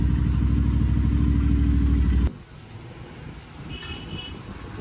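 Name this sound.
motorcycle engine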